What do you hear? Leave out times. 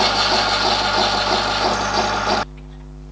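Mini metal lathe turning an aluminium tube, the cutting tool scraping on the spinning workpiece over the steady hum of the motor.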